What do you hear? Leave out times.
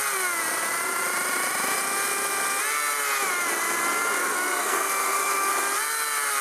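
ES Industries LCHS1454 54V cordless 14-inch chainsaw running at full speed and cutting a log.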